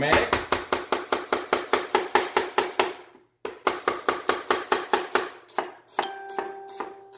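Chinese cleaver slicing an onion on a wooden cutting board: quick, even knife strokes hitting the board about six times a second, with a brief pause about three and a half seconds in.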